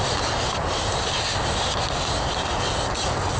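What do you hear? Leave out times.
Tissue rubbing round the inside of a small cup as it is wiped, a steady scratchy sound.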